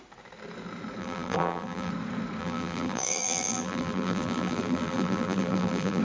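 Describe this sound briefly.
Glass electric kettle coming to the boil.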